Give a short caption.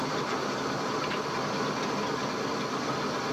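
Vintage automatic washing machine running: a steady motor and drive hum with water churning, and a few faint light ticks.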